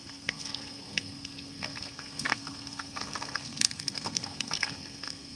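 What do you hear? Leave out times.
Eggs frying in a metal mess tin over a small wood gas stove, with irregular crackles and pops of sizzling fat and an occasional tap as an egg is cracked. A steady high-pitched insect chirring runs underneath.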